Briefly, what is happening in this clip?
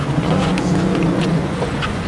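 A cat chewing dry kibble: small irregular crunches throughout, over a steady low hum.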